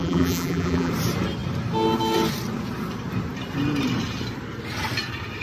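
A vehicle horn honks once for about half a second, one and a half seconds in, over the steady rumble of road traffic.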